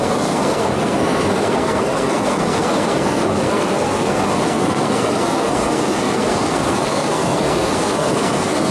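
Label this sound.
rushing noise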